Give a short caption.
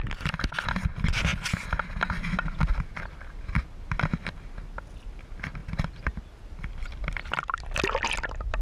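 Water splashing and sloshing around an inflatable kayak, with many irregular sharp knocks and scrapes against the boat.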